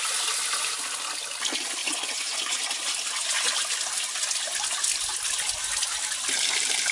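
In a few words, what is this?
running water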